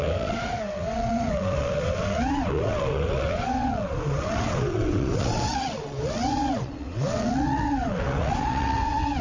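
Brushless motors of an FPV racing quadcopter, heard from the onboard camera, whining up and down in pitch about once a second as the throttle is worked, over a low wind rumble. The whine briefly drops away twice a little past halfway.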